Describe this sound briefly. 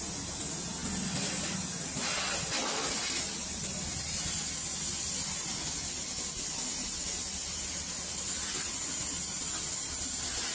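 Pressurised gas hissing steadily out of a refrigerator's open copper lines as they are blown through from a charging hose to flush them out, with four short, louder spurts spread through.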